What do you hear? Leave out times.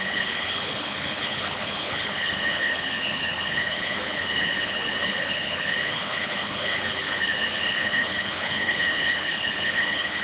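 Blade mSR micro RC helicopter flying: a high electric motor and rotor whine whose pitch wavers up and down continually as the throttle shifts, over a steady airy hiss.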